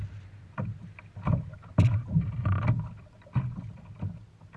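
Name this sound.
kayak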